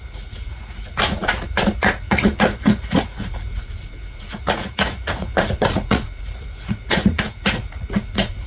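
A deck of tarot cards shuffled overhand from hand to hand: faint, irregular clicks of cards slapping together, in short runs.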